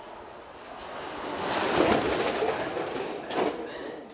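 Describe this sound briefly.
Skeleton sled's steel runners rumbling and scraping along the ice track, swelling to a loud peak with a few clattering knocks.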